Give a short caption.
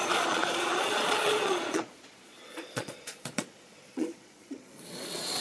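OO gauge model train running on a layout.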